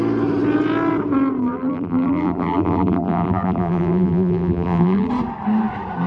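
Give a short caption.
Nissan 350Z roadster drifting: its V6 engine revs rise and fall again and again.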